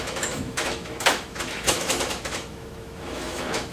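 Irregular plastic clicks and knocks from oxygen tubing and an air-entrainment (Venturi) mask being handled and connected at a wall oxygen flowmeter, the loudest about a second in. A faint steady tone sits underneath and fades about three seconds in.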